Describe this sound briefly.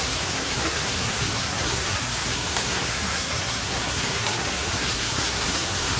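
Steady rain falling, with scattered drops pattering.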